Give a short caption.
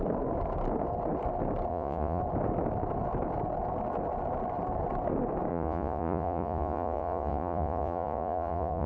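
Steady rushing wind and tyre noise from a bicycle riding over pavement, heard through a bike-mounted camera.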